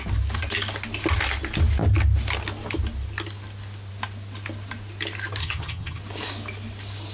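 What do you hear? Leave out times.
Irregular clicks, taps and knocks as gloved hands push ignition wires and plastic parts into a Husqvarna 44 chainsaw's plastic housing.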